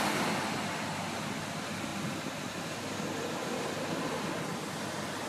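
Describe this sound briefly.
Lowered 1957 Dodge pickup rat rod's engine idling steadily.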